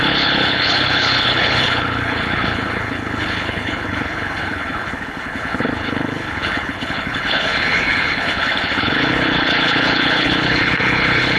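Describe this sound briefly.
Motorcycle engine running under way, heard from a camera on the bike, its note falling and rising with the throttle and gear changes, over road noise from the tyres on a loose dirt track.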